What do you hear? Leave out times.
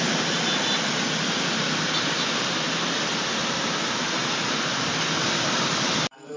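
Steady, even rushing of rain over a city street with traffic.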